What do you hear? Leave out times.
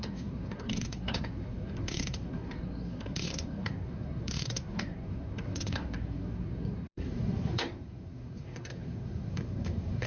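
Hand socket ratchet clicking in short runs as a bolt on a truck's front suspension is turned.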